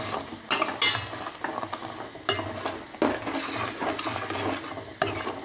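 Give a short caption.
Steel spoon stirring a thick ash gourd and coconut-milk curry in a stainless steel pot: irregular scrapes and clinks of metal on metal, several of them ringing briefly.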